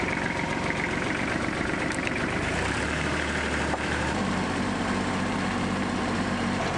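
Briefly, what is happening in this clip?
Orange compact tractor's engine running steadily as the tractor is driven.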